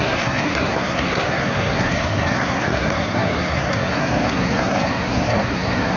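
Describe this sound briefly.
Shallow river water running steadily, with scattered faint clicks.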